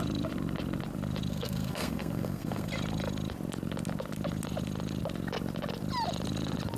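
Calico mother cat purring steadily and loudly while nursing her newborn kittens. Small clicks are scattered over the purr, with a brief falling squeak about six seconds in.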